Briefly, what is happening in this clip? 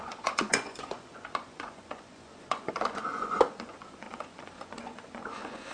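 Hard plastic parts of a Pororo toy vacuum cleaner being handled: irregular clicks, taps and light rattles as the clear plastic tube and hose handle are fitted and the body is touched.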